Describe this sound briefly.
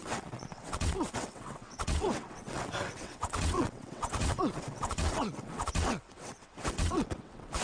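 Violent struggle: a fast, irregular run of heavy thuds and blows, each with a short grunt or cry from a man that falls in pitch.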